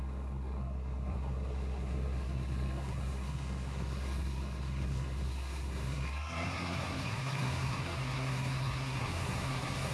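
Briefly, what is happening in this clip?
Small harbour ferry's diesel engine running steadily.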